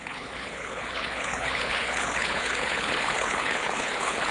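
Audience applauding, a steady patter of clapping that builds a little over the first second or so.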